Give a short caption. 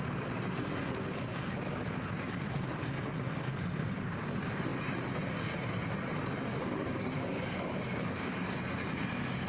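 Freight train's covered wagons rolling past: a steady, loud rumble of steel wheels on the rails.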